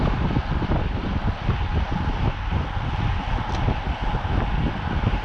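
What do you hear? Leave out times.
Wind rushing and buffeting over the microphone of a camera on a road bicycle being ridden at speed, a steady loud rush with constant low rumbling gusts.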